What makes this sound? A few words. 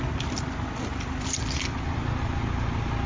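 car door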